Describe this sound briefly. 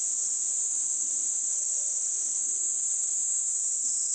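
Continuous shrill insect chorus, a single steady high-pitched drone that does not let up.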